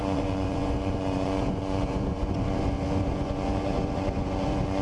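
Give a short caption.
Small single-cylinder sport motorcycle engine running at a steady cruise, its pitch holding level, heard from on the bike over a constant rush of wind and road noise.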